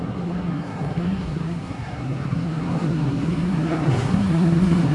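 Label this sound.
vehicle engine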